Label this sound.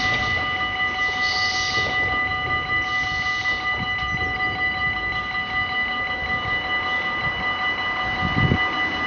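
level crossing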